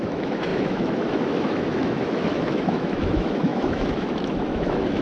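Steady rush of a fast, shallow river running over rocks, close around the wading angler.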